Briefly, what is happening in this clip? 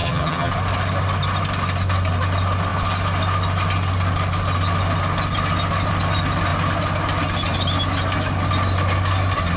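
Heavy diesel earthmoving machinery running steadily, a deep engine drone with a steady high whine over it.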